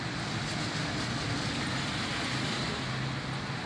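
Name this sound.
background noise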